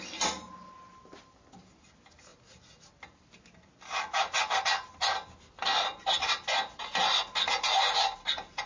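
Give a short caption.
Rapid, repeated metal-on-metal rasping in the valve seat of a Harley shovelhead cylinder head, as a valve is twisted back and forth against its freshly cut seat to mark the contact band.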